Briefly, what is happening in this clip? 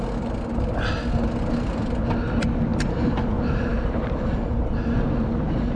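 Tyres rolling over a dirt gravel road, with wind on the microphone.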